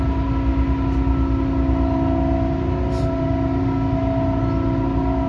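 A ship's machinery droning steadily: several held tones over a low rumble.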